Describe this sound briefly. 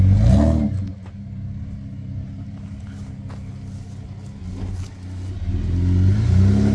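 Toyota Land Cruiser 80 Series engine running low and steady while it works through soft sand.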